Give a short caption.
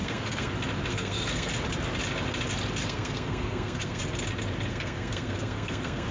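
Steady engine hum and road noise of a moving bus.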